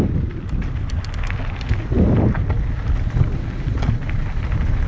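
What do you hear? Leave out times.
Wind buffeting the camera microphone, with a steady low rumble and scattered rattling clicks from a mountain bike rolling over a dirt singletrack.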